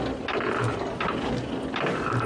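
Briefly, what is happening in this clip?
1945 National DSH single-cylinder diesel marine engine running, with a regular sharp metallic clacking in time with its beat. This is the strange noise the owner says is loudest off throttle, and which he traces to the camshaft or fuel cam rather than to play in the crank, connecting rod or piston pin.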